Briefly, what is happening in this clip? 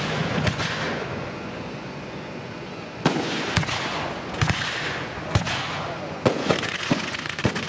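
Professional fireworks display: aerial shells going off in a dense run of sharp bangs and crackling over a constant hiss.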